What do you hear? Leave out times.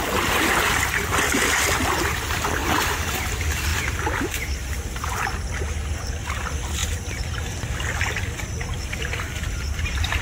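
Pond water sloshing and splashing as a drag net is hauled through it by hand, with small splashes and knocks throughout.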